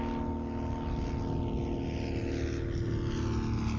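Cessna 172's piston engine and propeller running steadily as the plane passes overhead. The drone is overlaid by a hiss that sweeps slowly up and down in pitch.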